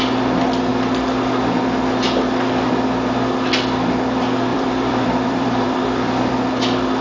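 A steady low electrical hum, with four brief, faint, high rustling ticks spread through it.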